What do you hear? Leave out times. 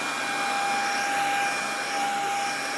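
Handheld vacuum cleaner running steadily over a quilted mattress pad, a rushing of air under a high motor whine that swells and fades as it is moved across the fabric.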